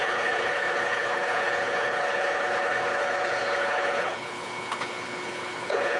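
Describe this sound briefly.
2007 Summit 20X60B engine lathe running with a steady hum.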